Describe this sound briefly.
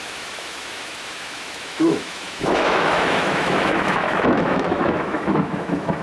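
Steady rain falling.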